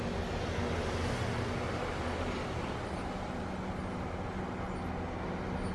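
Engine of a heavy bus-based motorhome running under load as it climbs a steep mountain grade at a crawl, heard from inside the cab as a steady low drone with road noise.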